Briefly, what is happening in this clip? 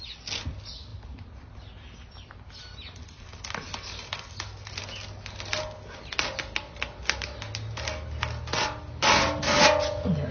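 A plastic adhesive mesh stencil being peeled off a painted metal milk can.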